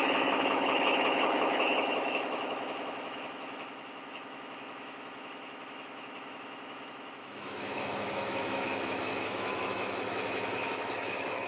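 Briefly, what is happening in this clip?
Yacht's 1,380-horsepower main diesel engine running with a steady, even drone.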